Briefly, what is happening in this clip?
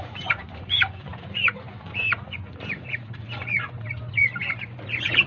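A group of caged chickens cheeping and clucking: many short, high calls, some falling in pitch, overlapping one another.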